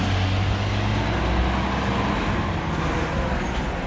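Road traffic passing close by, led by a heavy truck's diesel engine running with a deep hum that is strongest for the first couple of seconds and then eases.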